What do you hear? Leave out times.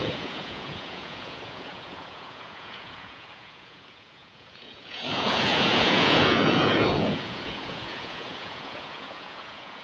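Black Sea waves breaking on a pebble beach.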